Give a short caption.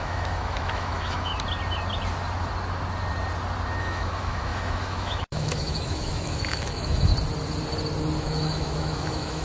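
Morning field ambience: insects chirping steadily over a low hum.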